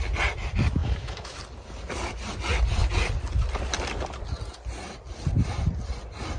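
Hand pruning saw cutting through a low apple branch with quick, even back-and-forth strokes, the teeth rasping through the wood.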